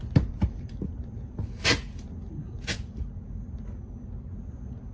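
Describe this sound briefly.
Irregular sharp knocks and clicks, about ten in all, from things being handled and packed into a box.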